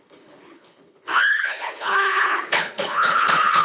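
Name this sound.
voice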